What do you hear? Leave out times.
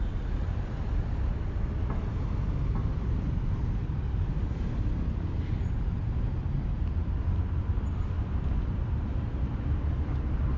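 City traffic: a steady rumble of passing cars and buses.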